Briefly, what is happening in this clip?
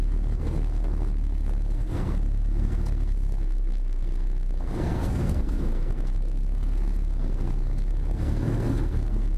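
Engine and drivetrain of a Toyota 4x4 crawling along a snowy forest track, heard from inside the cab as a steady low drone.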